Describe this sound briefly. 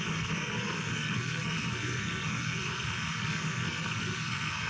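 Steady mechanical hum with a constant rush of air, unchanging throughout, typical of the ventilation machinery in a paint mixing room.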